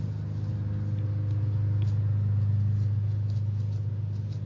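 A steady low hum, with a few faint clicks as small RC differential parts are handled.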